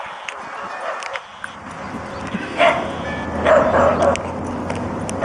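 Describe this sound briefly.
Dogs barking as they play.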